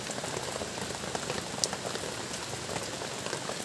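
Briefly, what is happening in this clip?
Steady rain falling on a plastic tarp shelter overhead: an even hiss of many small drop ticks.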